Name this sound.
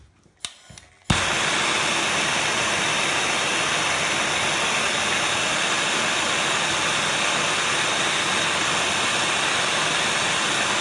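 gas torch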